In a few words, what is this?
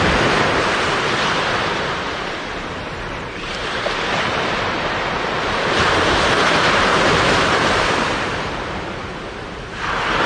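ocean waves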